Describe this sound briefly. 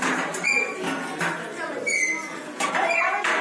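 Repeated clinks and clatters of small hard objects being handled and set down, mixed with children's murmured chatter.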